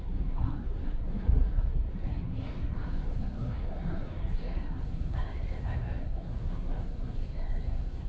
Dadu District, Taichung City - Coastal Line (TRA)
Coastal Line (TRA), from Jhueifen station to Dadu Station
Dadu District, Taichung City, Taiwan, 19 January 2017, ~10:00